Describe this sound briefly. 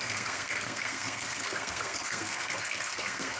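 A stream of rainwater pouring into a plastic barrel: a steady splashing gush.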